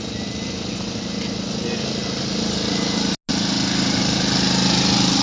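A 250cc ATV quad bike's engine running as the bike comes closer, growing steadily louder. The sound drops out briefly a little past halfway.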